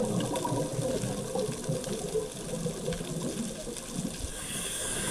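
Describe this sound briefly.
A scuba diver breathing through a regulator, heard underwater: a short hiss of inhalation.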